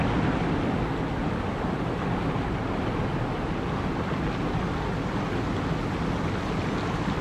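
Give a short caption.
Rushing water.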